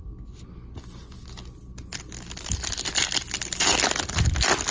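Foil wrapper of an Upper Deck Synergy hockey card pack crinkling and tearing as it is ripped open by hand, starting about two seconds in and loudest near the end.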